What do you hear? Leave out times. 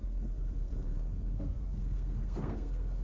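Wind buffeting the microphone aboard a small fishing boat at sea, a steady loud rush with scattered knocks and clatter on deck.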